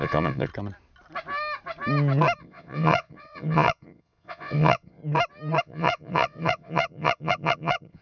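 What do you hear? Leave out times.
Canada goose honking and clucking.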